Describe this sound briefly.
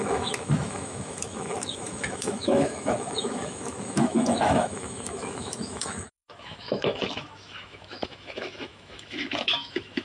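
Wood fire crackling with scattered sharp pops in a metal drum stove, under a bamboo tube of cooking fish.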